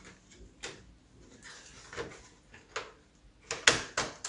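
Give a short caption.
Screws being backed out with a hand screwdriver and the plastic base of a Fujitsu AH540 laptop being handled: scattered faint clicks, taps and scrapes of plastic and metal.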